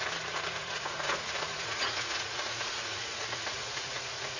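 Red chili paste sizzling in hot oil with curry leaves and cumin seeds, a spatula stirring and scraping it around the pan with many small clicks.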